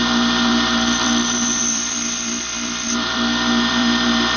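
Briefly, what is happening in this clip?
Pedestal grinder running with a steady motor hum while a small cutting tool is ground against its wheel to re-form broken cutting edges. The high grinding hiss comes and goes several times as the tool is pressed on and eased off.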